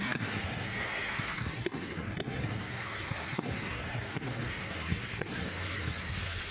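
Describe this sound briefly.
Fireworks display: aerial shells bursting one after another, with a steady run of bangs and crackling.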